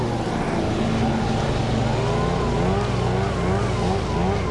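ECHO PB-8010 backpack leaf blower running loud and close, blowing leaves, its engine note wavering up and down.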